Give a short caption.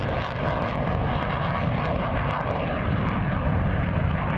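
F-16D fighter jet engine running at high power as the jet climbs away, a loud steady rushing noise.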